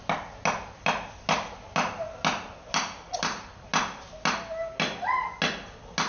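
Sharp knocks in a steady rhythm, about two a second, from a knife being struck to drive its handle onto the blade's tang.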